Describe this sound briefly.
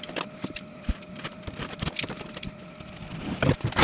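Irregular knocks, taps and scraping of plasterboard sheets being cut, handled and pushed up against a ceiling, with steps on a scaffold tower platform.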